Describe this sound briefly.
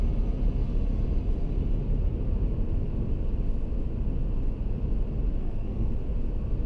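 Steady low rumble of a car driving through a road tunnel: tyre and engine noise, with the din of surrounding traffic in the enclosed tube.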